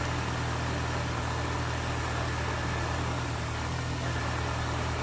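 Honda City i-DSI engine idling steadily with the A/C compressor engaged, its accessory belt running over a freshly replaced tensioner-pulley bearing. It makes only a steady even hum: the noise that used to come up whenever the A/C switched on is gone.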